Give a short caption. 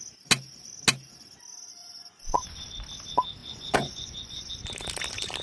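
Insects chirping in a steady, pulsing trill, with a series of sharp knocks.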